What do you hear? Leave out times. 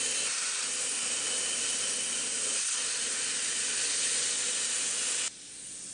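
Small air-fed plasma cutter cutting through a car body's sheet steel, a steady hissing rush.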